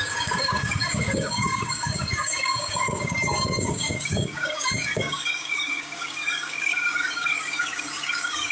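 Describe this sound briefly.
Sawmill band saw running and cutting through a large timber, a steady high-pitched squealing whine.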